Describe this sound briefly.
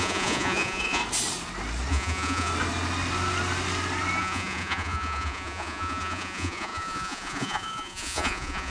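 Diesel engines of heavy earthmoving machines working, revving up and dropping back several times under load, with high metallic squeals and a few clanks.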